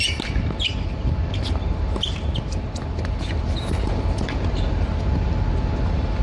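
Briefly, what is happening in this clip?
Tennis ball being struck and bouncing on an outdoor hard court.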